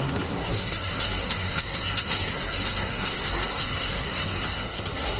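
Large lathe turning a steel tube while the tool takes a cut: a steady low machine hum with many small ticks and clicks over it.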